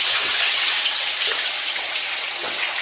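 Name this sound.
running water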